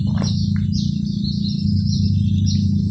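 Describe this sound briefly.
Birds chirping in short repeated high notes over a steady low hum, with a few soft clicks from a man chewing grilled catfish.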